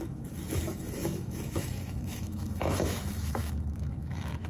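Handling noise from a stainless-steel nut milk machine as its lid, with the filter cup attached, is worked loose and lifted out of the steel jug: light clicks and rustling, with one sharp metallic knock about two and a half seconds in.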